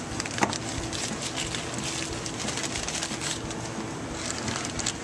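Paper and cardboard packaging being handled: irregular crinkling and rustling with small clicks as new cam parts are unwrapped, over a steady low hum.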